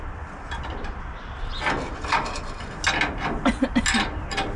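Ratchet wrench clicking in a few short runs on the front-end bolts of a Ford Model One, about two seconds in and again around three to four seconds in.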